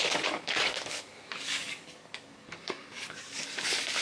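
A paper LP inner sleeve and cardboard record jackets rustling and sliding as they are handled, in several short swishes.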